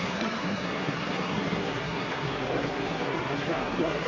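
Steady din of a busy exhibition hall, with many voices chattering at once. A model passenger train rolls along its track through it.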